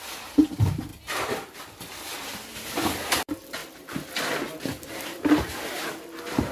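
Irregular knocks and short scraping rushes of hand work on a building site, with a sharp knock about half a second in and more knocks near the end.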